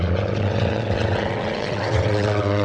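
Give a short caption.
Pitts Special aerobatic biplane's piston engine and propeller running at power during a display pass.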